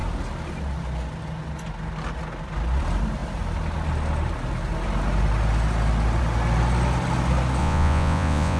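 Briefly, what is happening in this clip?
Belarus MTZ 820 tractor's four-cylinder diesel engine running steadily while pulling a disc plough through dry stubble, heard from inside the cab.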